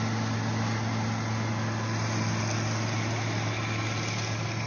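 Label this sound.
combine harvester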